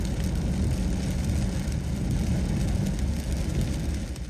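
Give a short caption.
Car interior road noise while driving.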